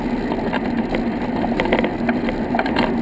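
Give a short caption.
Steady rolling noise of riding along a brick-paved path.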